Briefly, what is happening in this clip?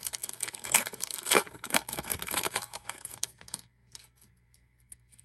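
Foil wrapper of a Panini NBA Hoops trading-card pack being torn open and crinkled.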